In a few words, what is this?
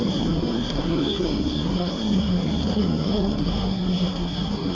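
cricket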